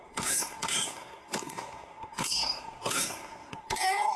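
Glock 45 MOS 9mm pistol fired six times in a steady string, about one shot every half to one second. Most shots are followed by the ringing clang of a steel target being hit.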